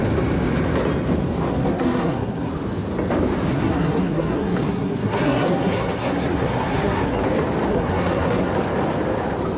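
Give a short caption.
Freight train of covered hopper cars rolling steadily past, steel wheels clattering on the rails.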